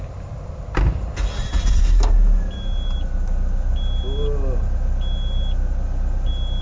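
A thump, then a car engine cranks, starts and settles into a steady idle. A high dashboard warning chime beeps four times, a little over a second apart.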